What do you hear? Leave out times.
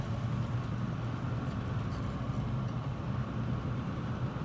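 Boat motor running steadily at trolling speed, a low, even hum.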